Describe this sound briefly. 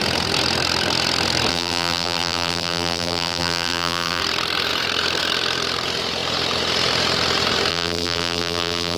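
Allis-Chalmers WC tractor's four-cylinder engine running steadily as the tractor drives along the road, heard from the tractor itself, with two brief slight dips in loudness.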